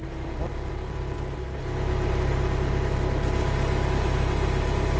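Diesel skid steer engine running steadily nearby, getting louder about two seconds in and then holding.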